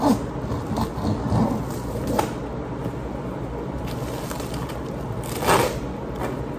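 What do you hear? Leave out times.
Clear plastic stretch wrap crinkling, rustling and scraping as it is pulled and torn off a cardboard box, in irregular bursts.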